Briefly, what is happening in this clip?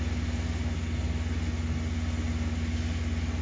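Western Star vacuum truck's Weichai diesel engine running steadily, a constant low drone that holds at the same level throughout, as it powers the vacuum excavation.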